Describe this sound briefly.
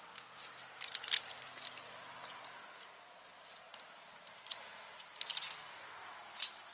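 Climbing hardware and rope being handled by a tree climber.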